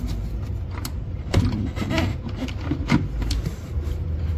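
A part being worked by hand onto its locating pegs: several sharp, irregular clicks and knocks as it is wiggled and pressed into place.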